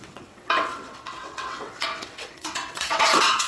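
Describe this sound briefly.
Metal parts clanking and rattling as a magneto, its ignition harness attached, is worked loose and lifted off a Rolls-Royce Meteor V12 engine.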